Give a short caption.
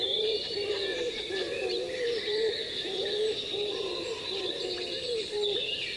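Birds calling: a low call repeated over and over in two spells.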